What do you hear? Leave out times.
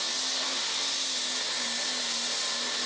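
Pulling tractors' engines running hard under load as they drag weighted sleds, heard as several runs cut together.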